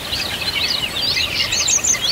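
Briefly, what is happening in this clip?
Many small birds chirping together, a dense chorus of quick high chirps and short rising and falling whistles.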